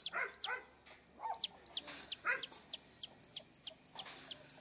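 Birds calling: a high, quickly falling chirp repeated about three times a second after a short pause near the start, with lower calls mixed in among the chirps.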